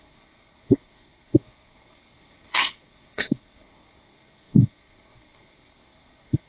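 Marker knocking and stroking on a whiteboard: a few short, separate knocks, with a brief scratchy stroke about two and a half seconds in.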